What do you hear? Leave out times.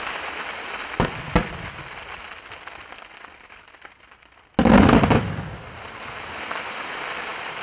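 Aerial fireworks display.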